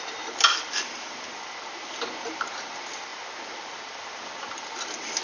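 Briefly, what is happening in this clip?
Scattered light metallic clinks and clicks of hand tools against steel at a vise.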